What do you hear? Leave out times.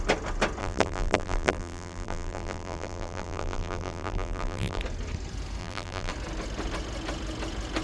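Mercedes GLA seven-speed dual-clutch gearbox knocking during its adaptation.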